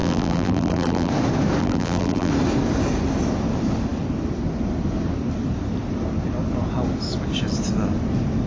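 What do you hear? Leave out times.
Inside a CTA Blue Line 2600-series rapid-transit car running at speed: a steady rumble of wheels on rail and traction motors.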